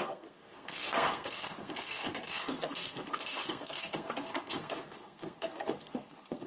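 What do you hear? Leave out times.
Mechanical tool work on a motorcycle engine's top end.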